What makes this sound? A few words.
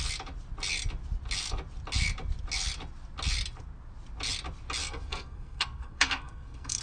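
ratchet wrench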